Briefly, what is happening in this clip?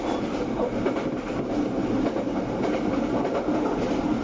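Running noise of a local train heard from inside the passenger car at speed: a steady rumble of wheels on rail with the clickety-clack of rail joints.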